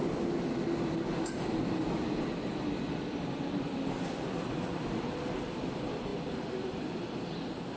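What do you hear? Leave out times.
Tokyo Metro 13000 series subway train pulling into the platform and braking to a stop.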